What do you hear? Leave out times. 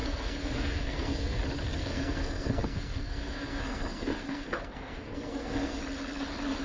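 Norco Torrent Steel mountain bike riding down a dirt trail: tyres rolling over dirt, with a steady low hum and heavy wind rush on the microphone.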